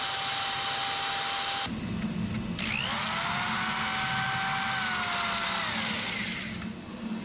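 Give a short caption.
Handheld power tool drilling into a hard broken bolt with a diamond-tipped tile bit.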